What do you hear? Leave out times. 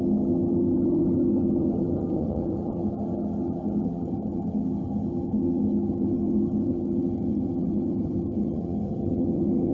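Large gongs played for a sound bath.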